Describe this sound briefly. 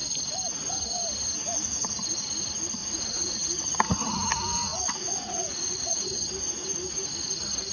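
Steady high-pitched insect chorus, crickets and the like.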